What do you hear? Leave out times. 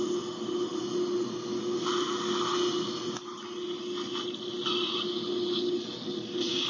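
Surgical suction aspirator running steadily, with a constant hum and a hiss that swells several times as the tip draws up blood and saliva from the extraction site.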